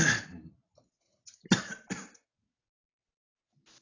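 A person coughing over a video-call connection: a loud cough at the start, then two shorter coughs about a second and a half and two seconds in.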